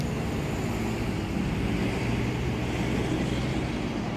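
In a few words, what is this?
traffic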